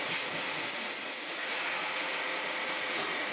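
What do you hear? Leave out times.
Steady hiss and hum of workshop machinery, with a few faint clicks.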